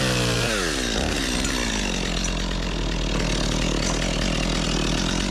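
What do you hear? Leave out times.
A chainsaw cutting wood in three stretches, its engine pitch wavering up and down as it works through the cut, over a continuous machine drone.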